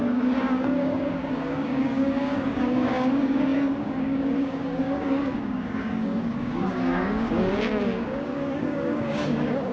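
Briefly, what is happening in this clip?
Several STC-1600 rallycross cars, among them a Škoda Fabia Mk1, racing at high revs, their engine notes climbing and dropping over and over through gear changes and lifts.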